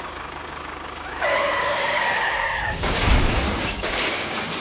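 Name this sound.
tractor engine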